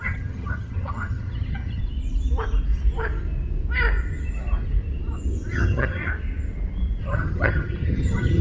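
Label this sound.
frog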